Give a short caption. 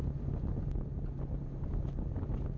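Polaris RZR side-by-side driving at a steady speed on gravel: the engine runs with an even drone under rushing wind on the microphone, and tyres crunch over the gravel with scattered small clicks of stones.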